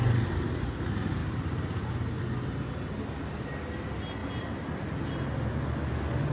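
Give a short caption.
Busy street traffic: motorcycle and car engines passing.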